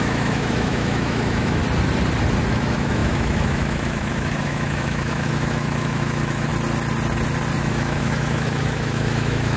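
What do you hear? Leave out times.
Tecumseh 8 hp single-cylinder four-stroke snowblower engine idling steadily. It runs without surging now that its clogged carburettor screw has been cleaned with carb cleaner.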